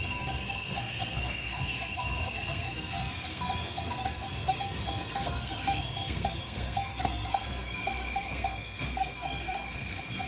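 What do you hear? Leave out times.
Many cowbells ringing continuously and unevenly, shaken by people in a large walking crowd, over the steady shuffle and hubbub of the crowd.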